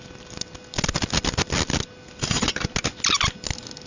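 Clusters of sharp clicks and short scrapes from small plastic parts being handled: the VCR mechanism's plastic motor housing, with its worm-gear motor, being fitted back onto the tape deck. A single click comes at the start, then bursts about a second in, around two and a half seconds and around three and a half seconds.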